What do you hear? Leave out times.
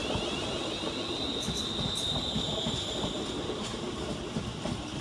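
West Midlands Railway Class 350 Desiro electric multiple unit pulling away past the platform.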